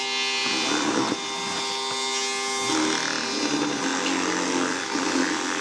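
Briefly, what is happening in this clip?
Cordless drill boring holes through a pine board with Forstner and spade bits: a steady motor whine over the chewing of the cut.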